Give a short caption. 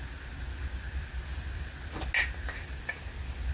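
Scattered light clicks and taps of hands handling a telescope finderscope tube while working a rubber O-ring onto it for a tight fit.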